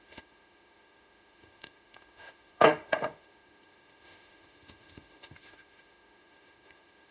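Small clicks and rubbing of rubber isolation pads being handled and pressed onto the corner of an 80 mm plastic fan frame, with two sharper knocks close together about three seconds in.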